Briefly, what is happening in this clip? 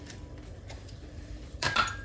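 A steel spoon knocking against a metal kadai.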